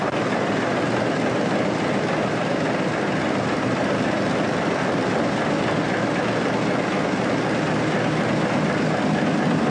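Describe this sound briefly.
Large six-cylinder diesel engine running steadily with a fast, even rhythmic beat.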